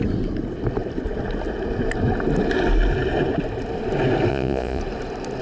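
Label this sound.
water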